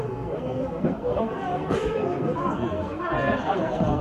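Background chatter of several voices around a football pitch, players and spectators talking and calling out, with one voice standing out about three and a half seconds in.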